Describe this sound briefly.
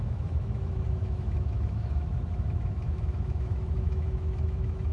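Diesel engine of an abra water taxi running steadily with a deep hum and a steady whine.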